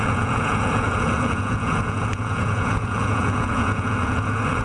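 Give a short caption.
Steady rush of wind on the microphone with tyre and road noise from a vehicle travelling along an asphalt road at speed.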